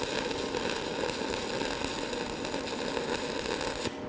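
Stick-welding arc from a 1/8-inch 7018 electrode running at 145 amps, a steady crackling sizzle as a tack weld is laid on the steel plate; the arc breaks off about four seconds in.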